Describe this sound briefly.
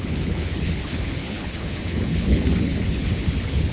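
Heavy rain falling steadily with rolling thunder.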